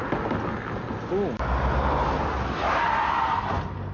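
Street traffic at a speed bump: a car passes with engine rumble and tyre noise, a few short knocks among it.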